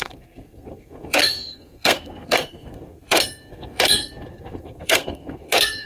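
Pistol shots fired in a quick string, seven sharp cracks about half a second to a second apart, several followed by the brief ringing of steel targets being hit. A short loud clatter comes right at the start.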